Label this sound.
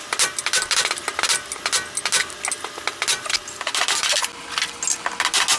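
hammer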